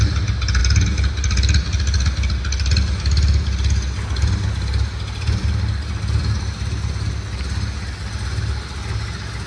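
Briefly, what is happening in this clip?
1949 Ford Anglia E494A's side-valve four-cylinder engine idling steadily.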